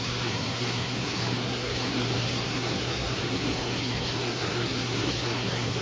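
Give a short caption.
Saltwater aquarium system running: a steady rush of circulating water with a constant low pump hum.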